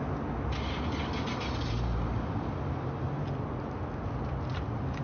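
Car engines idling in a busy parking area, a steady low rumble that grows a little stronger about two seconds in, with a few faint clicks.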